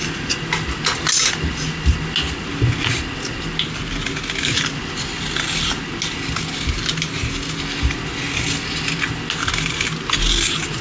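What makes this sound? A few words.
eyeshadow scraping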